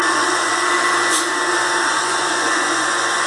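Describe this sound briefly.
Robot vacuum cleaner running: a steady whirring hum with a high whine from its fan and brushes.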